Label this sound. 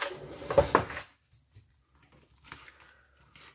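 food stirring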